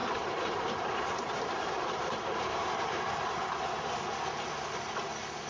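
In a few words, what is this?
railcar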